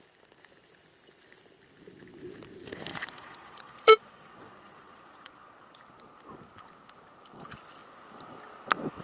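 Underwater camera being hauled up out of the water on a line: muffled water noise that swells as it breaks the surface, one sharp ringing clink about three and a half seconds in, then a few light knocks as it swings and spins.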